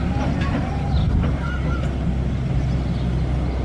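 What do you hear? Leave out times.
Small narrow-gauge steam locomotive running slowly into the station.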